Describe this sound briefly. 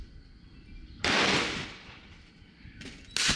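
CZ .22 LR rimfire rifle firing SK Long Range match ammunition.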